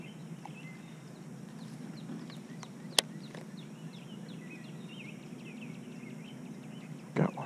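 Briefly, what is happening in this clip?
Birds chirping in the background, many short quick calls.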